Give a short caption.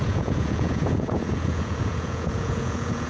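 Wind gusting and buffeting against a microphone held out of a moving vehicle's window, in irregular bursts over the steady rumble of the engine and tyres on the road.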